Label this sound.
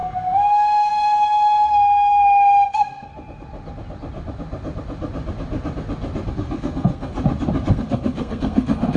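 steam locomotive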